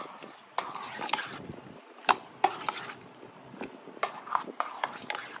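A hand squishing and turning raw chicken pieces in a wet curd marinade in a stainless steel bowl: irregular wet squelches with several sharp clicks.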